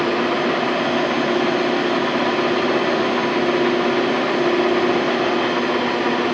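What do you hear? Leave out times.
Miyako stand mixer switched on and running steadily, its electric motor and beaters mixing cake batter of eggs, sugar, butter, oil and flour.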